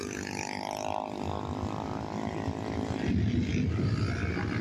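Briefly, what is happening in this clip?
Minibike engines racing as a pack, several small engines running at high revs at once. Their pitch rises and falls in waves as the bikes rev through the turns and pass by.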